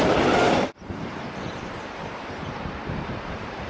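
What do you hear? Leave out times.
Long electric-hauled container freight train rolling past close by: a loud, steady rumble of wheels on rail with a rapid, continuous clickety-clack of wheels over rail joints.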